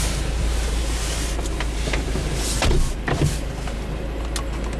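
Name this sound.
power window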